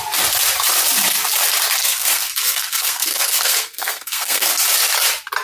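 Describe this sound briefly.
Plastic wrapper of a packet of ladyfinger biscuits crinkling and rustling as biscuits are pulled out of it: a dense, continuous run of crackles.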